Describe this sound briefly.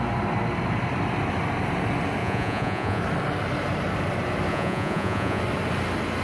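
Loram rail grinder passing close by: its diesel engines hum steadily under the grinding stones scraping along the rail.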